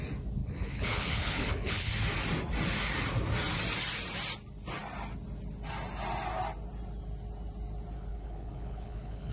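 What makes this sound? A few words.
hiss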